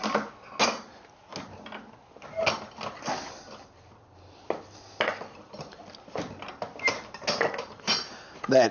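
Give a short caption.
A timber block with a taped-on template being handled and clamped in a bench vise: scattered wooden knocks and clicks.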